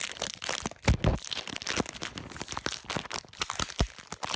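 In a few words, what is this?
handling noise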